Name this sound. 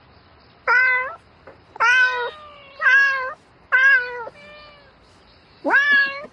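cat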